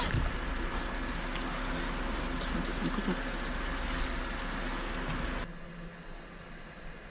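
Small electric fan running close by with a steady whir and a constant low hum, which cuts off abruptly about five and a half seconds in.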